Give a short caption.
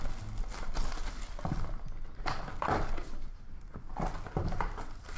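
Plastic wrapping crinkling and tearing and cardboard packaging rustling as a sealed trading-card box is unwrapped and opened, with scattered short sharp clicks.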